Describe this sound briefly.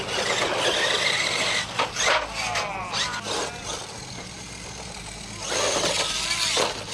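RC monster truck's electric motor whining, rising and falling in pitch as it is throttled, with a few knocks from the truck landing and bouncing.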